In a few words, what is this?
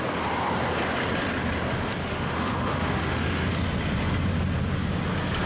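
freight train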